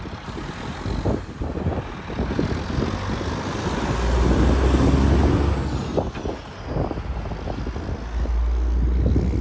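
Diesel engine of a long-hood semi truck hauling a dry bulk tank trailer, driving close past and pulling away. It is loudest about three and a half to five and a half seconds in, dips briefly, then rises again as the truck accelerates down the road.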